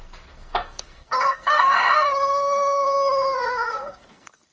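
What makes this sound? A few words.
cow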